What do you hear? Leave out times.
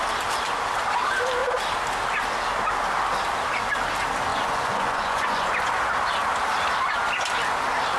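A flock of chickens clucking softly while they peck at scattered grain on gravelly ground, with frequent sharp, irregular taps.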